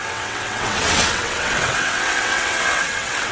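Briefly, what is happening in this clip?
Audi race car's engine heard from inside the cockpit at racing speed, its note rising and falling as the driver brakes and accelerates, over road and wind noise.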